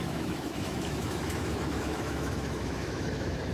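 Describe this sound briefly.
Heavy machinery running steadily: the diesel engine of the machine working a Reptail aggregate spreader, with an even rushing noise over a low hum.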